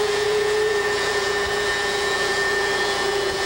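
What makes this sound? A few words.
jet engine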